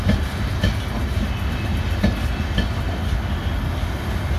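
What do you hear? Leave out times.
Passenger coaches of an express train rolling past at speed: a steady low rumble of wheels on rail, with scattered sharp clicks as the wheels cross rail joints.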